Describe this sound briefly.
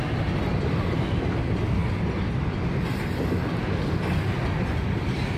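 Freight train of covered hopper cars rolling past at close range: a steady, loud rumble of steel wheels on rail, with scattered clicks.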